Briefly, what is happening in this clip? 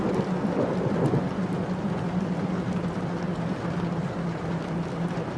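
Steady rain falling.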